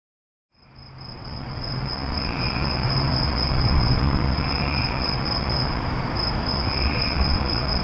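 Crickets chirping in a rapid, even pulsing trill over a soft outdoor hiss. The sound fades in from silence over the first second or two, and a fainter second call comes every couple of seconds.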